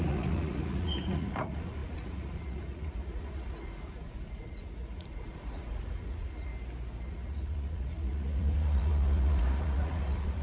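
Low road-vehicle rumble that swells over the last two seconds as a car passes on the road. A single sharp click comes about a second in.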